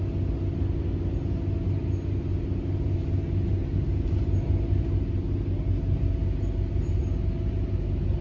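Steady rumble of a moving electric passenger train heard from inside the carriage, with a faint constant hum over it.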